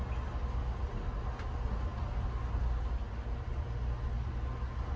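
Scania K410IB coach on the move: a steady low rumble of engine and road noise.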